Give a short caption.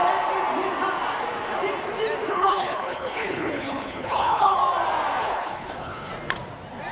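Several people talking and calling out over each other, over crowd noise.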